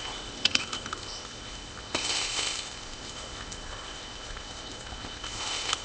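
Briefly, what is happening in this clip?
Pork ribs sizzling and crackling on a wire grill over charcoal embers, with many small pops and a few light clicks as a plastic spoon bastes the meat.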